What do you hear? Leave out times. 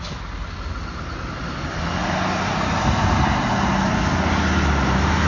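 A heavy vehicle's engine running.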